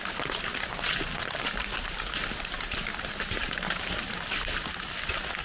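Steady rain hiss in woodland, with scattered drops tapping on leaves and footsteps on a wet, leaf-covered path.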